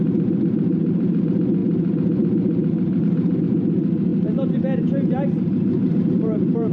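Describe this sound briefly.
Toyota 1UZ-FE V8 running on a test stand on a Link Fury ECU with a made-up base map, which the tuner reckons is a little lean. The revs rise and fall as the throttle is worked by hand for the first two-thirds.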